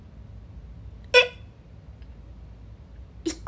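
A young woman's voice: one short, loud, high-pitched vocal sound about one and a half seconds in, then breathy, half-whispered syllables near the end, over a faint low hum.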